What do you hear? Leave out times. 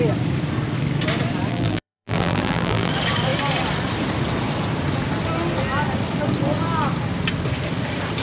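Busy street ambience: traffic and motorbike engines running steadily, with people talking in the background.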